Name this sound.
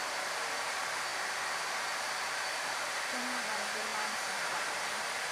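hiss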